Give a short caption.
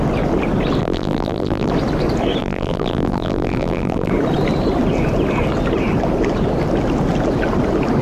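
Steady sea surf washing onto a beach. Birds call over it off and on.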